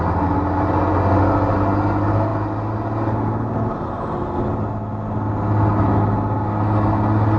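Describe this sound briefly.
School bus engine heard from inside the cab, running under throttle and rising and falling in pitch a few times as the driver accelerates and eases off.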